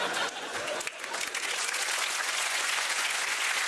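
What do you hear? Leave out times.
Studio audience applauding steadily, a dense wash of many hands clapping.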